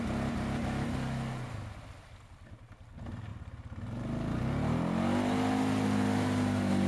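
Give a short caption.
2009 Arctic Cat 550 H1 ATV's single-cylinder engine revving hard in about five long bursts, the revs falling away and climbing again between them, as the quad churns its tyres through deep mud while stuck.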